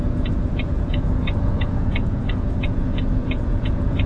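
Car-transporter truck's diesel engine running at low speed while the truck reverses, with its reversing beeper sounding short, rapid beeps, about three a second.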